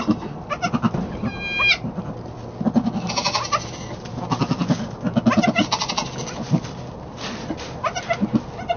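Nigerian Dwarf goats calling: repeated short, low grunting calls, with one brief high-pitched bleat a little over a second in, amid rustling straw.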